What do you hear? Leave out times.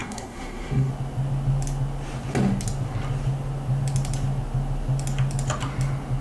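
Scattered faint clicks of a computer keyboard and mouse.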